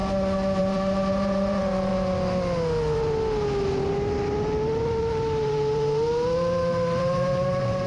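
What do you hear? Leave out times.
Brushless motors and propellers of a 7-inch FPV quadcopter whining steadily over a rush of wind.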